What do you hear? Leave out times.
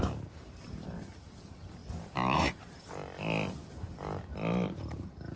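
Bison cows and calves of a herd calling, a string of about nine short, low calls.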